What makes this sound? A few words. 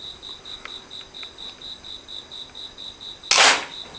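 air rifle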